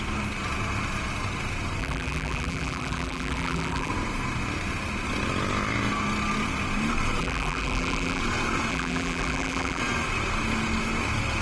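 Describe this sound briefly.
Can-Am ATV engine running steadily while being ridden along a dirt trail, the level swelling a little now and then.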